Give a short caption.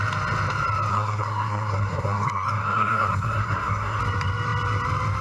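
Sped-up ride sound from an electric bike: steady wind rush on the microphone, with a whine from the hub motor that rises and falls in pitch as the speed changes.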